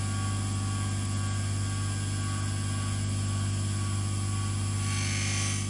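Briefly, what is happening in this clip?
Union tool and cutter grinder running, its motor and grinding wheel giving a steady hum with a few faint steady higher tones.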